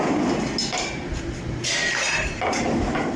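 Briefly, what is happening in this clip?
Metal drawer in a welded steel frame slid by hand.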